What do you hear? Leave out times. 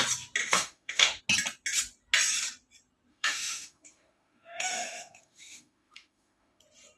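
Steel spoon and fork scraping and clinking against a stainless steel plate while gathering up noodles.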